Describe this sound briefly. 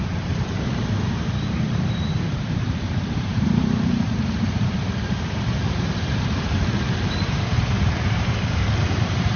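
Motor scooter engines running as riders move past, a steady low rumble of small-motorbike traffic with a few brief swells as individual scooters come close.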